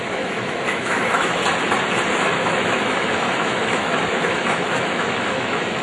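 Crowd applause, a dense even clatter of many hands clapping, swelling about a second in and easing slightly near the end.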